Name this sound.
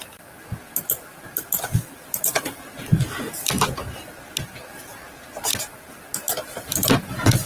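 keyboard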